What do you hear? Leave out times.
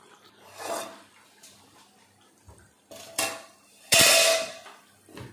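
Metal cookware clanking: a ladle and aluminium pots knock and scrape in a few separate strokes.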